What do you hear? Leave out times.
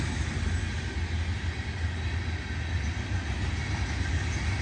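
Freight train cars rolling past on the rails.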